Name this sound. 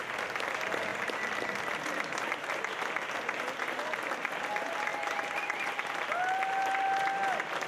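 applause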